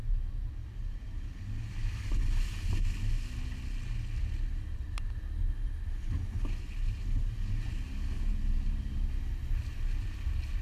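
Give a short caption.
2001 Subaru Forester with its flat-four engine driving across a wet sandbar: a steady low rumble of engine, tyres and wind buffeting the camera mounted outside the driver's window. Three washes of hiss come through.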